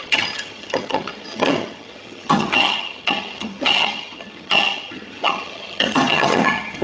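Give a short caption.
Metal tools and fittings clinking and knocking against the steel exhaust manifold as it is refitted to the engine.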